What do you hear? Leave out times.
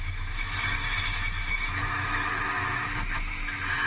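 Slidetec circular sawmill running.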